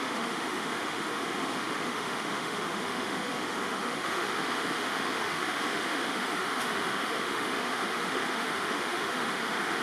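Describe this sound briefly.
Spring-fed mountain stream running and cascading over rocks: a steady rush of flowing water.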